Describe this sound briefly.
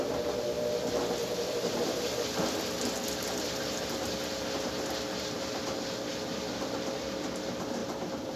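Top-load washing machine spinning its basket of clothes.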